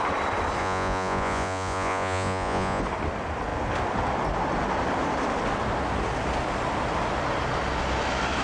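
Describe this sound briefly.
Hiroden 5000-series Green Mover articulated low-floor tram rolling past on street track, its wheels running over the rails with a steady rumble and a few sharp clicks.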